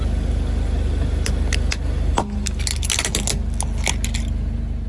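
Car tyre rolling slowly over and crushing a small red plastic item on asphalt: sharp cracks and snaps over a low engine rumble. Single cracks come at first, the loudest about two and a half seconds in, then a quick cluster of snaps around three seconds.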